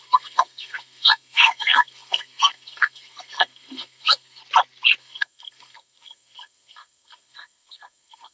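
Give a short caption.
Thermomix blending canned peaches and sugar at speed 9 for a peach purée, heard over a Zoom call's audio.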